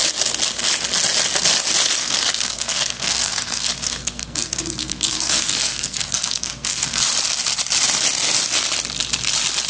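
Clear plastic bag crinkling and rustling as it is handled and pulled off a guitar effects pedal by hand, in a dense, irregular crackle throughout.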